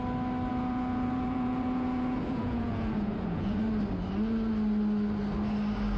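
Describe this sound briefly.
Turbocharged four-cylinder engine of a Schnitzer BMW 320 Turbo Group 5 race car, heard from inside the cockpit, revving up and settling as it is driven hard through the gears.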